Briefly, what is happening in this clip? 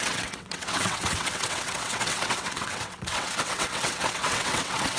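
Plastic zip-top bag crinkling and rustling as shrimp are shaken in crushed butter crackers to coat them.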